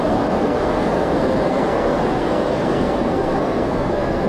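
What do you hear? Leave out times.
Ocean surf breaking on a beach: a continuous wash of waves.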